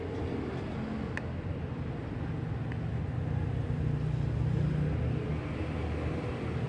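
Steady rumble of road traffic, swelling as a vehicle passes about four seconds in, with a single sharp click about a second in.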